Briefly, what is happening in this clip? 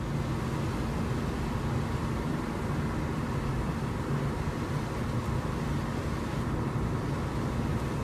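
Steady road noise inside a moving car's cabin at highway speed: a low rumble of engine and tyres on wet road, with no breaks or sudden sounds.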